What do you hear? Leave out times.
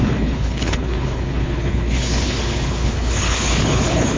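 New York City Subway R211T car's doors closing.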